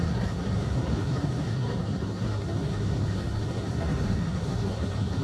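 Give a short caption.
Helicopter in level flight, heard from inside its cabin: a steady, loud drone of engine and rotor with a few constant whining tones, unchanging throughout.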